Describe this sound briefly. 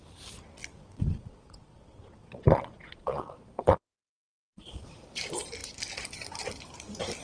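Aluminium foil wrapped around a chappathi roll being crinkled and peeled back by hand, a dense crackling of small clicks.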